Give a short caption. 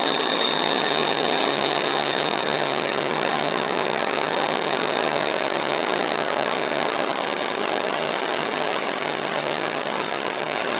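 Two coupled three-car BTS Skytrain EMU-A electric trains running into an elevated station along the platform.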